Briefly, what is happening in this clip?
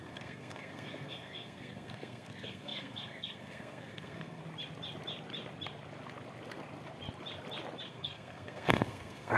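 Small choppy sea waves washing and lapping steadily around a wading angler.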